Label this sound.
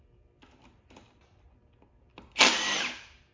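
power tool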